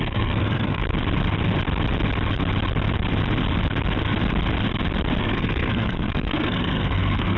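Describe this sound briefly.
Small caged oval race car's engine running at a steady high speed on track, heard from an onboard camera with wind and road noise. The note holds loud and even, with no big rises or falls in pitch.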